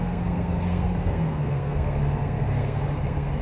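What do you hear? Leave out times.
Double-decker bus's diesel engine heard from inside the bus.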